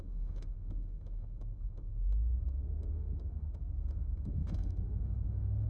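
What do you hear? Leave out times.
Mercedes SL500 R129's M119 5.0-litre V8 running as the car drives, heard from inside the cabin.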